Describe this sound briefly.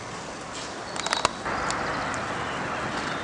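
Steady outdoor background hiss with a few sharp clicks.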